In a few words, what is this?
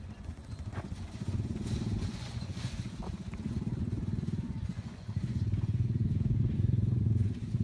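vehicle engine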